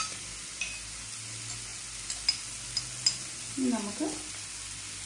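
Clam meat roasting in masala in a nonstick frying pan: a steady sizzle, with a spatula clicking and scraping against the pan several times. A low steady hum runs under it.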